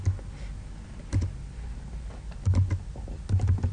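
Typing on a computer keyboard: short runs of keystrokes with pauses between them, a cluster at the start, one about a third of the way in, and two more near the end.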